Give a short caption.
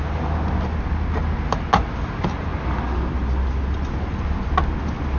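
Scattered short plastic clicks and knocks as a fog light unit is pushed and twisted into a Mercedes SLK 350's front bumper.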